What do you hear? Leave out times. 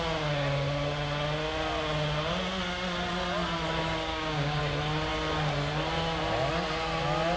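Chainsaw running continuously at high speed, its pitch repeatedly stepping down and back up.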